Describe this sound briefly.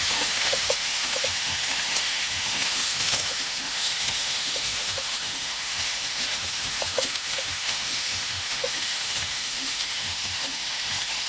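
Sliced sausage, carrots and onions sizzling in a frying pan as they are stirred with a spoon: a steady frying hiss with scattered small knocks and scrapes against the pan.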